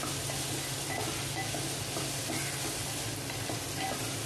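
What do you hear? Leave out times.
Chopped onion frying in oil in a pot, a steady sizzle, being softened before the chillies go in. A wooden spatula stirs it, with irregular light taps and scrapes against the pot.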